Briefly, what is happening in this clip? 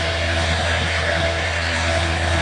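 Diesel engine of a John Deere four-wheel-drive articulated tractor running steadily under load while pulling a corn planter. It grows steadily louder as the tractor approaches and passes close by.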